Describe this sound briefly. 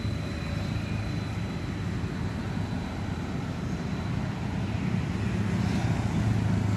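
INKA battery-electric tram prototype rolling past on its track, mixed with road traffic.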